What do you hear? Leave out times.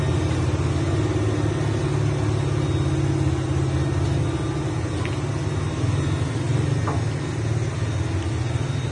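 A hammer striking the wooden planks of a boat hull: a few light taps, a single hard blow.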